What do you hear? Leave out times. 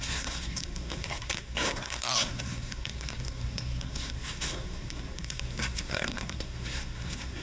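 Vinyl electrical tape being pulled off the roll and wrapped around a cable connector: irregular crinkling, tearing and scraping of tape and fingers, over a steady low hum.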